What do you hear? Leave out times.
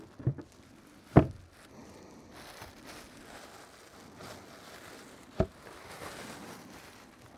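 Clear plastic bag crinkling and rustling as it is pulled off a small portable fridge, with a few sharp knocks and taps scattered through.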